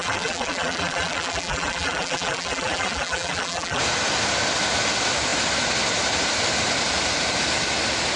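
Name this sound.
river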